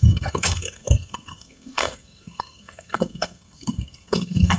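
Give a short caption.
Footsteps crunching on a leafy dirt path.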